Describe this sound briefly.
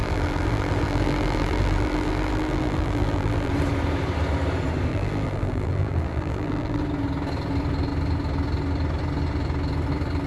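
Scania OmniCity (CN230UB) bus's five-cylinder diesel engine and drivetrain running as the bus drives, heard from inside the passenger saloon.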